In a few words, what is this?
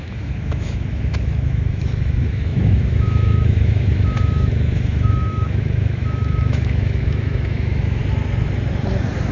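backup alarm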